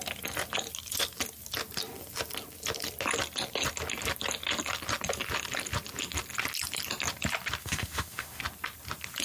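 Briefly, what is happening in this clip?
Close-miked eating: a few louder wet mouth sounds.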